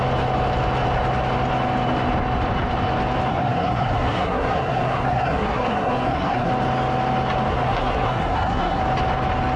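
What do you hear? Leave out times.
Red feed mixer wagon running as it unloads feed out of its side discharge chute into a feed bunk.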